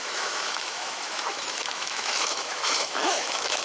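Light rain pattering and dripping on forest leaves, making irregular soft taps and crackles.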